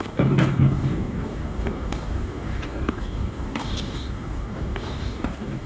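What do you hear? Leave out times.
Tennis rally on a hard court.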